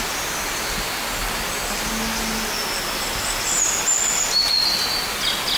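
Great tit nestlings begging, a few short, thin, high calls in the second half, over a steady hiss.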